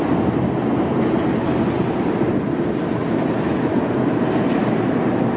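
New York City subway C train pulling out of an underground station, its running noise steady and echoing off the station walls as it heads into the tunnel.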